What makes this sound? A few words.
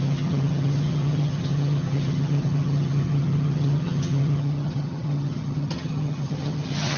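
machine hum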